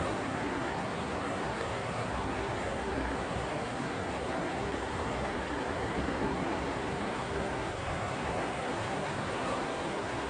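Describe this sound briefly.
Barwon River in flood: fast, turbulent floodwater rushing steadily past, a loud, even sound of churning water.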